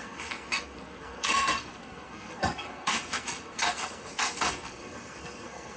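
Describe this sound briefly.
Steel kitchen utensils clinking and clattering against each other and the counter.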